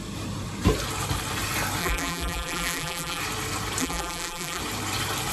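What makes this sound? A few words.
simmering stew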